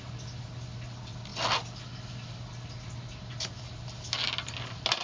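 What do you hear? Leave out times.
Small hard fly-tying tools and materials handled on the bench over a steady low hum.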